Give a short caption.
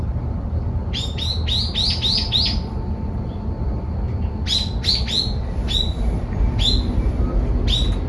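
A bird chirping repeatedly: short high single chirps and quick runs of five or six notes, coming in several bouts.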